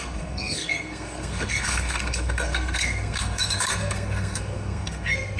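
Small birds chirping in short calls near the start and again near the end. A few light clicks and taps come in the middle as the tractor's engine-oil dipstick is handled, over a low steady hum.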